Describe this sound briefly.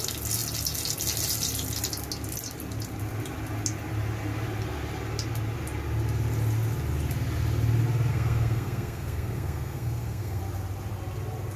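Batter-coated cauliflower pakoras frying in hot oil in a kadhai.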